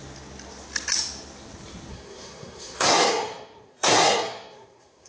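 Two loud carbine shots about a second apart, each a sharp crack followed by a long echo that dies away over nearly a second.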